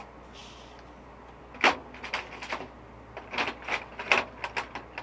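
Small objects handled on a workbench: a soft rustle at first, then a run of sharp clicks and light knocks, sparse and then quicker near the end.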